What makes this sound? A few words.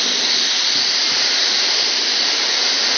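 spray gun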